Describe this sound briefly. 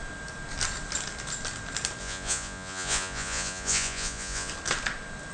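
Small plastic and metal robot-kit parts clicking and rattling as they are handled and fitted on a wooden tabletop.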